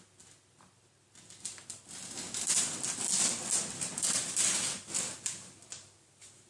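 Brown paper carrier bag rustling and crinkling as a cat pushes into and under it: a run of quick, irregular crackles starting about a second in, busiest in the middle and fading near the end.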